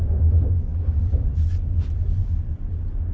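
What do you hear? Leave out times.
Passenger train carriage running: a steady low rumble with scattered light clicks and knocks.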